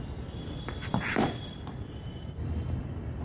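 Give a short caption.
Sharp knocks of leather cricket ball and wooden bat in a practice net.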